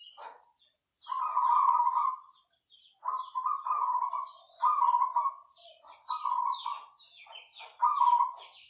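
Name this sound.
dove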